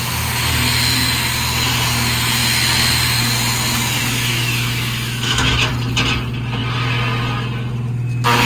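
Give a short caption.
Handheld angle grinder grinding on the steel plate of a large circular sawmill blade, over a steady low hum.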